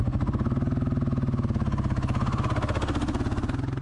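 Dual-sport motorcycle engine running steadily close by at low speed, with a fast, even pulse; the pitch lifts slightly and settles, and the sound begins to fade near the end.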